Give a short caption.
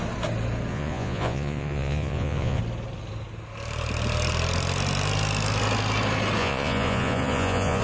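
Tractor diesel engine running hard under load while hauling a loaded trolley, a steady low engine note.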